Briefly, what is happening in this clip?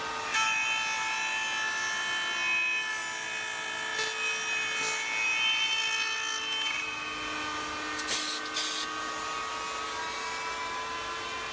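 Woodworking power machinery running: a steady machine hum with a whine that rises and falls in pitch as the cutter or spindle takes load.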